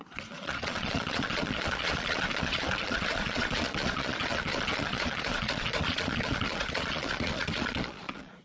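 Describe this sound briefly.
Wire whisk beating cream cheese frosting in a white mixing bowl.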